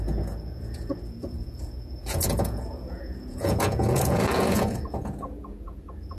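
Black bantam hen, just after laying, rustling and shuffling as she stands up and turns to her egg, loudest about three and a half seconds in. A run of soft, evenly spaced ticks, about four a second, follows near the end.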